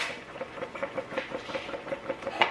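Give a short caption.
Black pepper shaker being shaken over a stainless steel pot: a sharp click.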